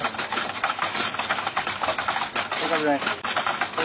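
Wooden well pulley turning under a rope hauled by a camel, a continuous fast rattling clatter of wood on wood. A brief voice-like call about three seconds in.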